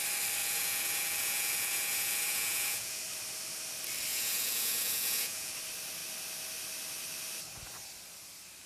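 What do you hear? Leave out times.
Belt grinder hogging steel off a Damascus-clad san mai billet pressed against a worn belt on the contact wheel.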